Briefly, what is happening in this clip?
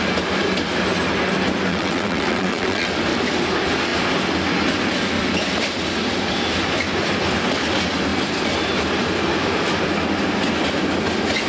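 Freight train of covered hopper wagons rolling past close by: a steady heavy rumble of wheels on rail.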